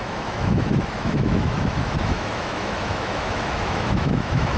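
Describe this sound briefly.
Marble pestle working soaked barley grains in a marble mortar to loosen the husks.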